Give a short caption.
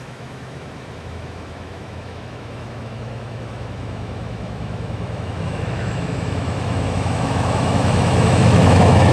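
Diesel-electric locomotive approaching and running past at speed.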